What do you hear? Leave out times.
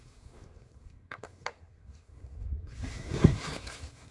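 Cardboard box and molded pulp packaging inserts being handled and pulled apart. It makes irregular scraping and rustling with several sharp knocks.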